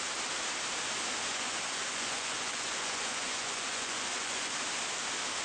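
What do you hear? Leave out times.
Steady light rain: an even hiss of many small raindrops, with one brief tick late on.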